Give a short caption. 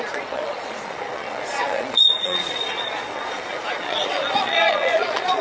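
Scattered voices of lacrosse players and spectators calling out.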